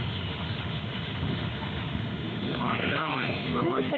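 Low, steady rumble of wind on the microphone, with a faint voice speaking near the end.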